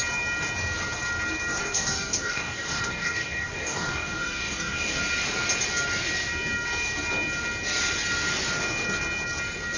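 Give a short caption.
Freight cars of a manifest train rolling steadily past: a continuous rumble and rattle of wheels on the track, with clickety-clack over the rail joints.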